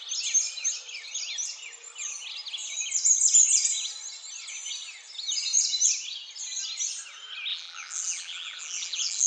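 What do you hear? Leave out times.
Many small birds chirping and singing at once, a dense, continuous chorus of overlapping high-pitched chirps and short trills.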